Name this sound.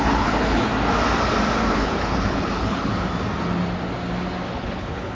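traffic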